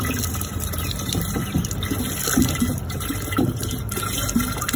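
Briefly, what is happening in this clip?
Water poured from a watering can into the hole in a plastic bucket's lid, topping up a chicken waterer, with small irregular splashes.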